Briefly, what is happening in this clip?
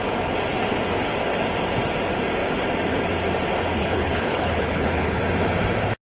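Handheld propane torch burning with a steady hiss, heating the shrink sleeve over a submersible well pump's cable splice.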